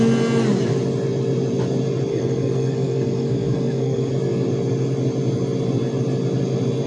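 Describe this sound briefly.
Self-serve cappuccino machine running as it dispenses into a cup.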